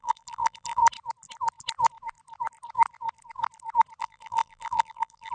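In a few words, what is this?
clicks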